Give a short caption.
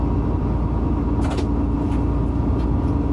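SNCF X72500 diesel railcar heard from the driver's cab while running along the line: a steady low rumble of its diesel engines and wheels on the track, with a few faint clicks.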